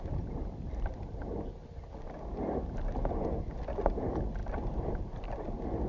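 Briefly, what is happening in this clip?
Wind buffeting the camera's microphone: a steady, muffled rumble that rises and falls, with scattered sharp clicks and knocks.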